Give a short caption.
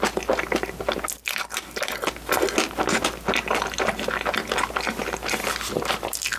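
Close-miked eating of strawberry crepes filled with whipped cream: soft bites through the crepe and wet chewing of fresh strawberries and cream, a dense run of small clicks throughout.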